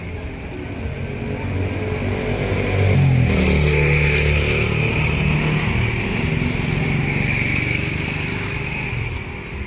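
A motor vehicle passing along the street, its engine and tyres growing louder to a peak about four seconds in, then fading away slowly.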